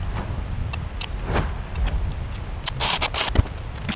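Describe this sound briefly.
Scattered sharp clicks and taps of small parts and hand tools being handled on a workbench.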